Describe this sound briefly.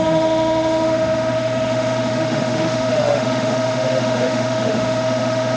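Old DC electric motor with brushes, run from a speed controller, spinning at a steady speed with a steady whine and hum.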